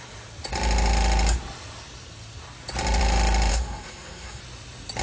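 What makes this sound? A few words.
air compressor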